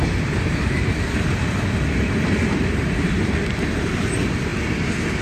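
Freight train cars (covered hoppers and a tank car) rolling past close by: a steady rumble of steel wheels on the rails.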